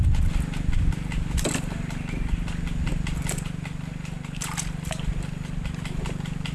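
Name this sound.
motor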